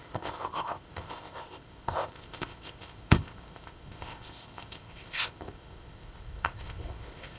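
Small handling sounds at a craft table: paper rustling and light scratching as a glued sheet of old book paper is handled and lifted, with one sharp tap about three and a half seconds in.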